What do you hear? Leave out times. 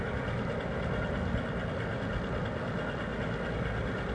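G scale model container train running along outdoor garden track: a steady mechanical rumble.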